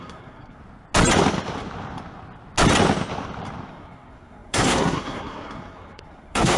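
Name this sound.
shotgun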